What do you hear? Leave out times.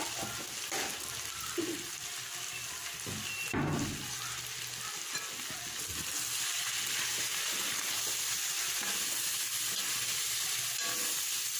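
Turkey meat sizzling as it fries in a wok, stirred with a metal spatula that scrapes and clicks against the pan.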